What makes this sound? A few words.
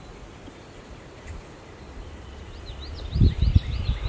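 turkey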